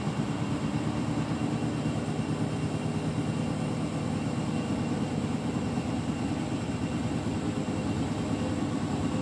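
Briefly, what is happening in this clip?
Beko WTK104121W front-loading washing machine on its intermediate spin: the motor and drum run with a steady drone.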